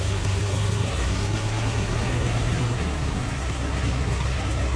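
Ford Model T four-cylinder engine running just after a cold start. Its speed shifts about half a second in and again about two and a half seconds in.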